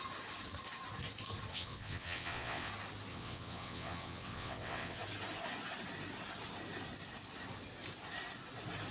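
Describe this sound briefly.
Garden hose spraying water onto a scooter's body panels and the wet pavement: a steady hiss of spray.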